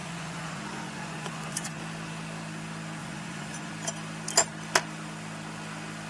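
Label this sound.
hand tools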